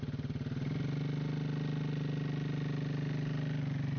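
ATV engine running with a steady pulsing beat, its revs stepping up slightly about half a second in as the quad pulls away, then holding steady.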